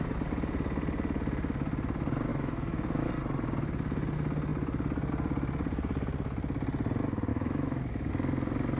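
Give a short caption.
Yamaha WR450F supermoto's single-cylinder four-stroke engine running under the rider as it is ridden, the engine note shifting with the throttle.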